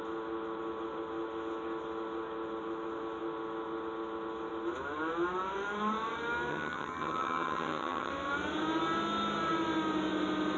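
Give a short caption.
Cummins ISL diesel engine of a 2007 Gillig Low Floor transit bus, heard from inside the cabin: idling steadily.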